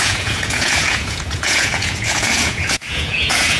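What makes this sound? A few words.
footsteps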